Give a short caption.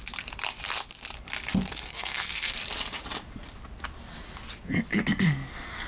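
Plastic shrink wrap crinkling as it is pulled off and crumpled from a new deck of tarot cards.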